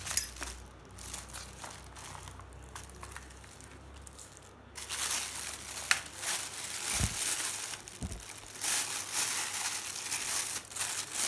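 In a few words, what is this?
plastic wrap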